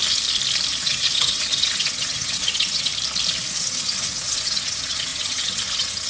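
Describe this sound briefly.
Sliced red onion and garlic sizzling in hot oil in a pot while a spatula stirs and scrapes them.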